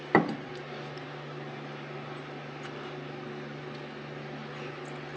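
A steady low mechanical hum, with one sharp click a little under half a second in; a short hiss cuts off right at the start.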